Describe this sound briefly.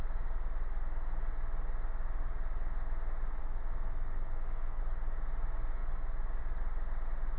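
Cabin noise of an Airbus Helicopters EC130 in level flight: the Safran turboshaft engine, gearbox and rotors make a steady, loud drone with a constant whine running through it. The engine is held at maximum continuous power for a power check.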